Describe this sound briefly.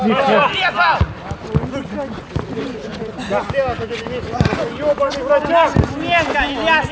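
A football being kicked: several separate sharp thuds of boot on ball.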